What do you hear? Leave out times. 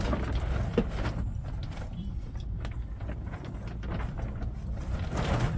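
Scattered small clicks and scratches from hands peeling the skins off boiled potatoes, over a steady low rumble.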